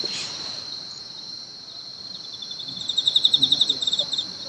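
Night insects: a steady high-pitched trill, with a cricket's rapid, evenly pulsed chirping joining about two and a half seconds in for about a second.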